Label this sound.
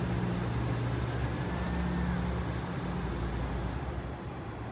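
train engine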